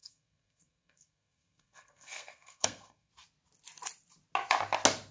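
Fingers squishing and poking sticky glossy slime: several short wet, crackly squishes, the loudest near the end.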